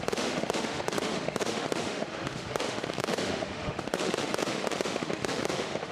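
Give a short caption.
Consumer fireworks going off in a rapid, continuous barrage of bangs as aerial bursts explode overhead.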